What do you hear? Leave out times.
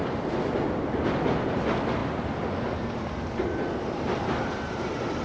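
Commuter train crossing a steel truss bridge.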